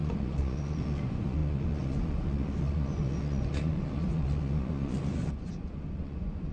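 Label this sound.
machine hum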